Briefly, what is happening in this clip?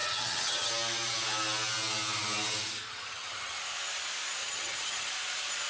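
Electric angle grinder cutting into the rusted sheet-metal cowl of a 1968 Chevy C-10 cab: a loud whine with a hiss of metal, its pitch sagging and wavering as the disc bites.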